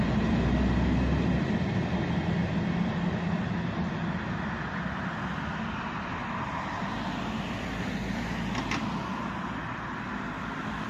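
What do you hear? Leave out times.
Freight train hauled by an ET22 electric locomotive running through a station, a steady rumble of wheels on the rails.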